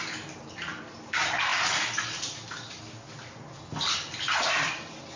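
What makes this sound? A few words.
water splashing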